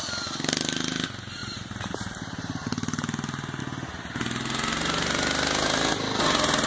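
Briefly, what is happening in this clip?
Homemade racing lawn mower's engine revving hard as it accelerates over rough dirt, easing off and picking up again several times.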